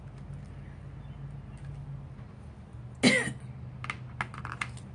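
A person coughs once, sharply, about three seconds in, followed by a few small clicks, over a steady low room hum.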